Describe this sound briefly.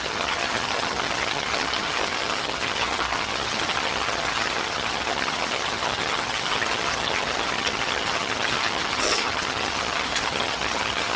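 Steady rain falling on the fabric of a one-touch tent, heard from inside the tent, with scattered faint ticks of drops. A couple of short louder noises stand out.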